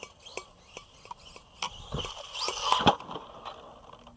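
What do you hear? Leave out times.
Arrma Big Rock v3 radio-controlled monster truck driving hard on dirt: its electric motor and drivetrain whine, rising and falling with the throttle. Sharp clattering knocks come from jumps and landings.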